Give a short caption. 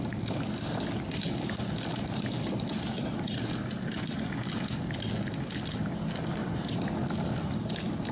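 Phone microphone rubbed and knocked as it is carried while walking, with footsteps and rustling: a continuous jumble of small clicks and bumps over a low rumble.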